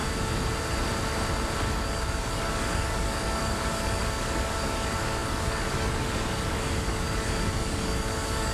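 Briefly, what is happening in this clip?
Brushless electric motor and pusher propeller of a Bixler 2 RC plane in flight, heard from a camera on the plane: a steady whine made of several held tones, over a low rumble of wind on the microphone.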